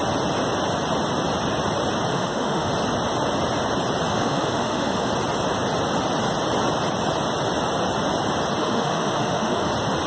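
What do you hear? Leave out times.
Water released through open dam shutters rushing down a rocky spillway, a steady, unbroken rush of white water.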